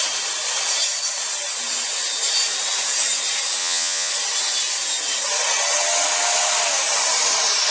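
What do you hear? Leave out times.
Power saw cutting through pine 2x4 stock.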